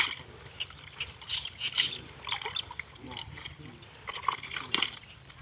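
Water sloshing and splashing in short, irregular bursts.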